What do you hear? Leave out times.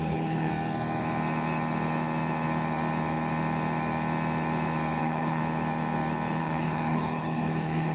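Hangkai 3.5 hp gasoline outboard motor running steadily at cruising throttle, driving a pedal boat along. Its pitch wavers briefly a few times.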